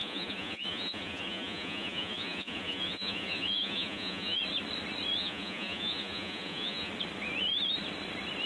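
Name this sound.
bird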